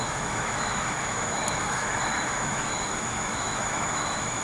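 A single faint knock on a wooden or plaster surface, over a steady hiss with crickets chirping about once every two-thirds of a second.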